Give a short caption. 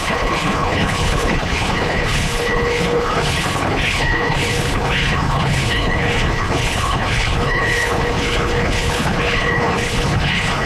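Heisler geared steam locomotive running, heard from beneath the engine.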